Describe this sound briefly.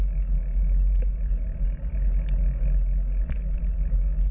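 Wind buffeting the microphone of a handlebar-mounted camera on a moving bicycle: a steady low rumble, with scattered light clicks and rattles from the bike.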